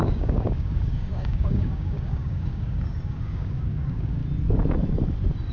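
City street traffic of motorbikes and cars, a steady low rumble, with brief bursts of people's voices at the start and again about five seconds in.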